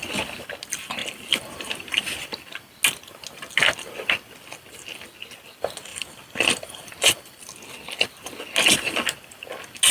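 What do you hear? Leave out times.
Close-up chewing of a mouthful of cooked pork intestine.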